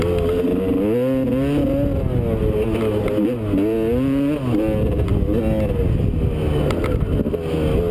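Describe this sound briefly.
Two-stroke Honda dirt bike engine, heard from a helmet-mounted camera, revving hard and falling back over and over as the throttle opens and closes through corners and jumps, with a low rumble underneath.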